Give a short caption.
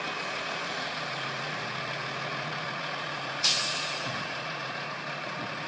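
Bobcat skid-steer loader and a dump truck running steadily at work, with a continuous high whine over the engine hum.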